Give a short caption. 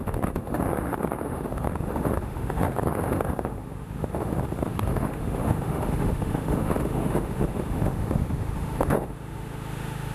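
A vehicle on the road, its engine running with wind buffeting the microphone.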